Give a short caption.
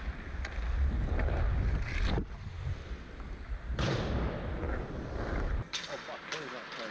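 Wind buffeting an action camera's microphone as the wearer skates across an ice rink, a loud low rumble with sharp knocks of hockey sticks and pucks.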